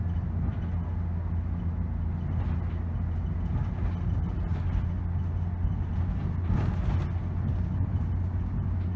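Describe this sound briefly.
Dennis Trident double-decker bus's engine and drivetrain running under hard throttle, heard from the upper deck as a steady deep drone.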